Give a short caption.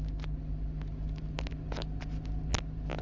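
A vehicle engine running steadily, with scattered sharp clicks and clanks.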